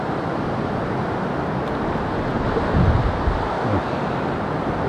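River current rushing steadily over a stony bed. Two brief low rumbles of wind buffet the microphone about three and four seconds in.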